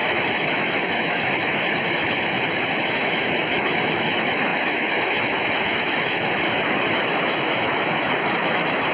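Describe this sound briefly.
Heavy rain pouring down in a storm: a steady, loud rushing hiss.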